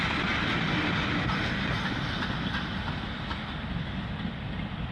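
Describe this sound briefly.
Class 33 diesel-electric locomotive hauling a freight train of vans past at close range.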